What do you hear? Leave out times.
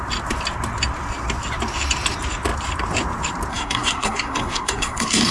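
Light metallic clicks and jangles of hand tools and a harmonic balancer puller being worked off the crank pulley bolt.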